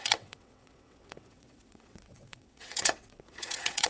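Slide projector changing slides: short bursts of mechanical clicking and clacking, one at the start and two more about three and four seconds in.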